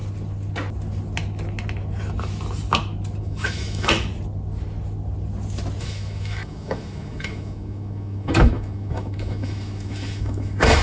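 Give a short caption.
Handling noises of a dishwasher tablet going into a plastic detergent dispenser: a series of separate clicks and knocks.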